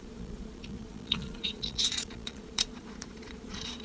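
Small metal clicks and clinks of an Atorn quarter-inch drive sliding T-bar being handled and fitted onto an extension bar. The clicks are faint and scattered, starting about a second in.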